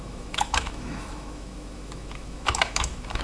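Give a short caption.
Computer keyboard and mouse clicks.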